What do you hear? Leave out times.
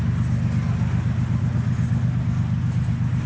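Freight train cars rolling slowly past as the train gets under way after a stop, a steady low rumble of wheels on rail.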